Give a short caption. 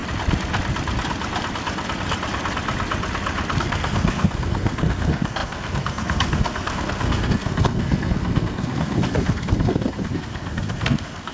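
Yanmar two-wheel hand tractor's single-cylinder diesel engine running steadily with a fast, even chugging, working under load as it plows through a flooded rice paddy; its loudness swells and eases as the load changes.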